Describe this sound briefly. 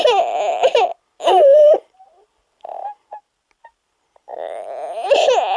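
A young child crying in short bursts and longer stretches, the pitch wavering up and down, with brief pauses between.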